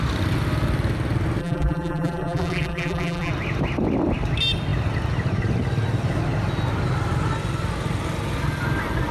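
Steady low rumble of a moving motorbike's engine and the wind of the ride, with other motorbikes passing. About three and a half seconds in there is a brief louder sound.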